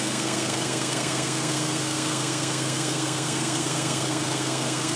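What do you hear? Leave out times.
Wood-Mizer LT15 Wide band sawmill running steadily, its band blade cutting through a large white oak log with an even, unchanging drone.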